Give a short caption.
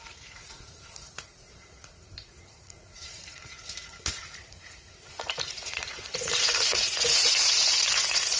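Sharp, scattered pops and crackles.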